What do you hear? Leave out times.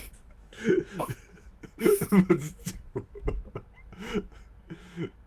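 Men's voices talking and chuckling, in short broken bursts.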